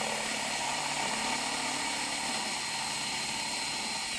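Cordless drill with a 6.5 mm bit running steadily, drilling into a carbon-fibre hydrofoil mast under very light pressure. A steady high whine sits over a low hum that fades out in the second half.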